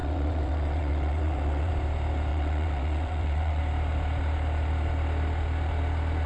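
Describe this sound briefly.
Honda Monkey's small single-cylinder four-stroke engine pulling the bike along a road.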